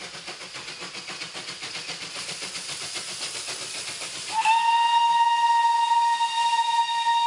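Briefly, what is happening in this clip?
Steam locomotive chuffing steadily as it nears.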